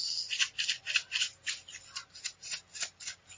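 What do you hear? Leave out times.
A wooden door-latch rod is worked up and down inside a rolled paper tube, packing firework composition tight.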